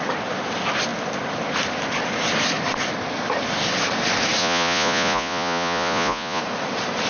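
Dog digging in sand with its front paws: rapid, continuous scraping and spraying of sand, with a few sharp clicks standing out.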